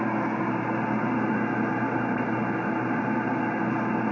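Receiver noise from an RTL-2832U software-defined radio demodulating lower sideband around 29.1 MHz on the 10-metre band. It is a steady hiss cut off above about 3 kHz, with faint steady tones in it.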